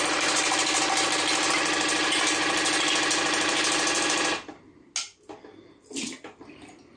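Electric water flosser's pump motor running with a steady pulsing buzz as its jet sprays water around the inside of a plastic tank. It cuts off sharply about four and a half seconds in, followed by a few faint clicks and drips.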